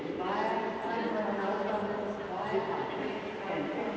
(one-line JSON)
{"title": "The Squaire, Frankfurt am Main, Deutschland - Anthrophonies: Frankfurt Flughafen-Fernbahnhof", "date": "2022-04-30 11:10:00", "description": "An example of Anthrophony: All sounds created by humans e.g., talking, car horns, construction machines, aircrafts…. etc.\nDate: 30.04.2022.\nTime: Between 10 and 11 AM.\nRecording Format: Binaural.\nRecording Gear: Soundman OKM into ZOOM F4.\nWe also have a focus in Multimedia Installations and Education.", "latitude": "50.05", "longitude": "8.57", "altitude": "115", "timezone": "Europe/Berlin"}